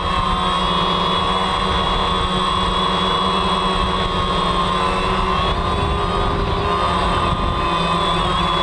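DJI Phantom quadcopter's motors and propellers whirring steadily in flight, heard close from the camera mounted on it, with the pitch wavering a little as the motors adjust speed.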